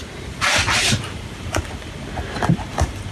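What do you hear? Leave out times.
Hands working at a heavily taped cardboard box.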